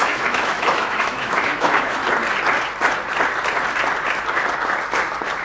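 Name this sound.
applause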